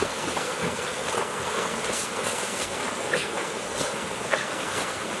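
Water splashing as a person lunges and swims through a stream pool, a steady rush of churned water with a few sharper splashes.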